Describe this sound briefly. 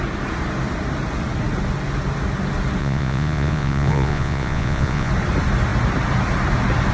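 Dodge Hellcat's supercharged V8 heard from inside the cabin, a steady low drone at highway cruising speed that grows slowly louder.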